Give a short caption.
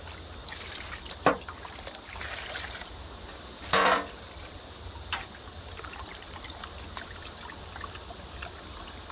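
River water sloshing and trickling as a metal pot and tray are dipped and emptied to rinse snails, with a few short louder splashes and pours.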